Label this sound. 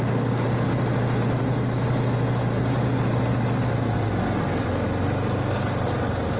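snowmobile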